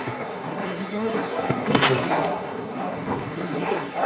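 Indistinct background voices and room noise, with a single sharp knock about two seconds in.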